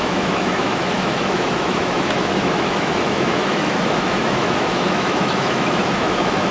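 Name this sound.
background noise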